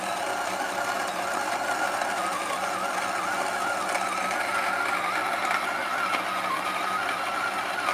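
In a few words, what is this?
coffee grinder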